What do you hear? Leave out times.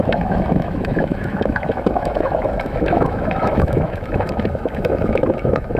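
Wind and water washing against a wooden boat.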